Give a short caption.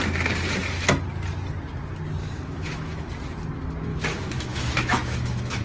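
Bagged ice being emptied from plastic bags into a plastic drum nearly full of water: ice cubes rattling and splashing, plastic bags crinkling.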